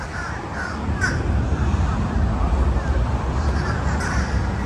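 Several short bird calls, crow-like caws, heard over a low steady outdoor rumble.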